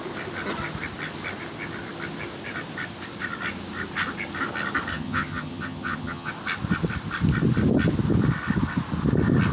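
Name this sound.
duck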